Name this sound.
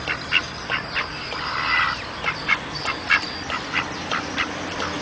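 duck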